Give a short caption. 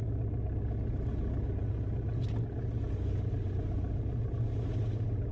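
Wooden fishing boat's engine running steadily: a loud, even low drone.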